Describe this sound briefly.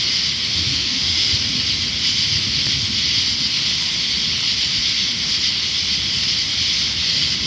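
Steady night-time insect chorus, a continuous high buzzing hiss.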